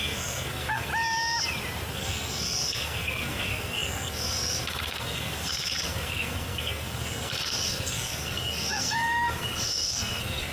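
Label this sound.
owl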